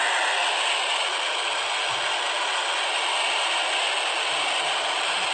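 Steady static hiss from a Baofeng UV-5R handheld radio with its squelch open: an FM receiver on the ISS downlink with no voice coming through, between the astronaut's transmissions.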